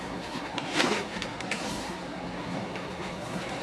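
A small cardboard package being handled and opened by hand: one sharp snap about a second in, then a few faint ticks and rustles.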